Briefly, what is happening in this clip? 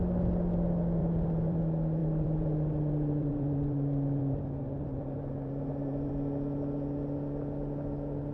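Suzuki GSR750's inline-four engine running at a steady cruise under the rider.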